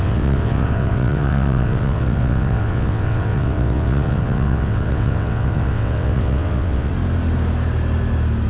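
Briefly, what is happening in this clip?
Can-Am 1000 ATV's V-twin engine running steadily while riding, over a continuous rushing noise.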